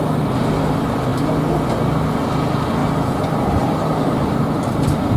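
Steady low hum of an engine running at idle, even and unchanging, with a few faint ticks near the end.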